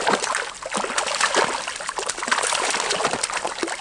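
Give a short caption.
A hooked trout thrashing at the water's surface as it is drawn into a landing net.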